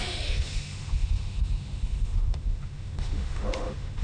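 Baitcasting reel on a cast: a sharp click, then the spool whirring out and falling in pitch as it slows over about half a second. Wind rumbles on the microphone, and near the end there is a short voice-like sound.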